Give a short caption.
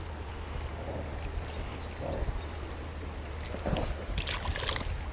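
Shallow creek water rushing steadily over a riffle.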